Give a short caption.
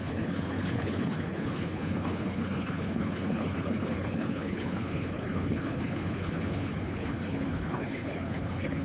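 Sumitomo hydraulic crawler excavator's diesel engine running steadily under working load.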